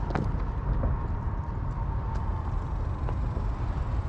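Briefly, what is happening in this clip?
Footsteps on a dirt hiking trail under steady rumbling wind noise on the microphone.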